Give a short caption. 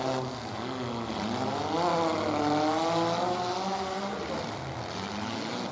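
Engines of modified compact pickup demolition-derby trucks revving hard, their pitch sweeping up and down again and again over a steady low engine drone.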